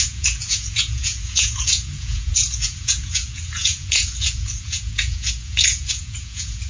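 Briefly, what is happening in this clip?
Close-miked mouth chewing crunchy raw vegetables.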